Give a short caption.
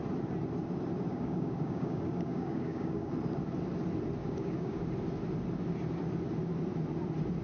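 Cabin noise of a Boeing 737-400 taxiing, heard from a window seat over the wing: its CFM56 engines idle with a steady low drone and hum that stays even throughout.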